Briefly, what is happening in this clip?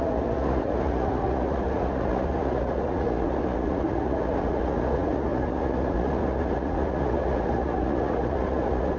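Steady hum of a Kintetsu 8810 series electric train standing with its onboard equipment running, heard inside the car, with a constant high whine over a low drone and no wheel clatter.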